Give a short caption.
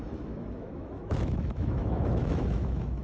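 The blast of the Beirut port explosion, several tons of stored nitrate, reaching the phone: a steady low noise.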